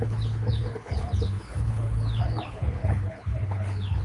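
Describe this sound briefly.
Chickens clucking, with many short, high, falling cheeps coming thick and fast throughout, over a steady low hum.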